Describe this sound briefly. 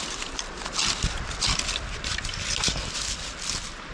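Dry sticks clicking and snapping as they are handled and stacked into a small pile for a fire. The sharp cracks come at irregular intervals.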